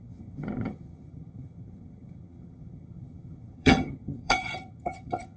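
A wooden spatula knocking against a metal pan about five times in quick succession, the pan ringing briefly after several of the knocks, over a steady low hum.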